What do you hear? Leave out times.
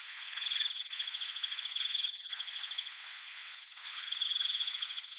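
Insects calling in a steady chorus.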